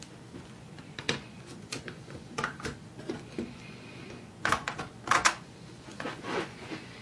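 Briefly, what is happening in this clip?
Plastic clips of a Dell Latitude 3540 laptop's palm rest snapping loose as it is pried up from the base, a series of irregular clicks and snaps.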